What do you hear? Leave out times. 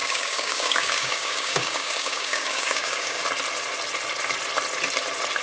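Chicken pieces sizzling in hot oil in a metal pressure cooker pot, stirred and turned with a wooden spatula that scrapes and knocks against the pot.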